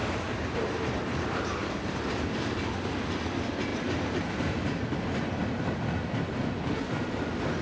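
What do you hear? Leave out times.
CSX freight train's cars rolling past: a steady rumble and clatter of steel wheels over the rails.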